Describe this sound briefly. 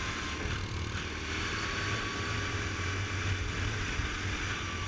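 Go-kart engine running at speed, heard from onboard, its pitch rising and falling slowly as the kart accelerates and slows through the corners, over a low wind rumble on the microphone.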